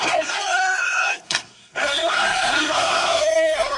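Marching men's shouted chant: one voice calls out a long shout, a single sharp crack follows, then the group answers together, ending on a held note.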